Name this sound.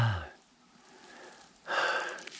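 breathing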